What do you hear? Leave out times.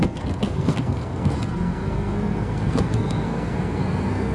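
Detroit Diesel Series 60 engine of an MCI D4000 coach, heard from the rear of the bus.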